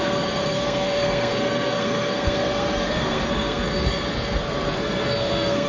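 Robot vacuum running on carpet: a steady whirring noise with a thin, steady tone in it, and a couple of faint low knocks about halfway through.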